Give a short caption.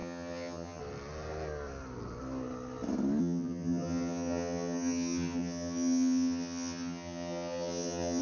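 Two-stroke dirt bike engine under a rider's throttle, heard from the rider's helmet, revving up and easing off again and again as the bike accelerates and shifts gears.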